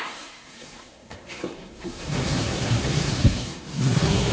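A few light knocks, then a rumbling, rustling noise that swells, with one sharp thump about three and a half seconds in.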